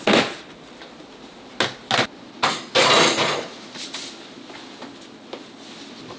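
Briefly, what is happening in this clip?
Kitchen work: a series of knocks and clatters.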